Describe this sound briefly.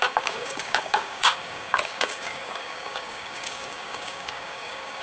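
Scattered sharp clicks and knocks as a loaf of charcoal soap is cut into bars with a wooden single-wire soap cutter and the loaf and cut bars are handled on a plastic board.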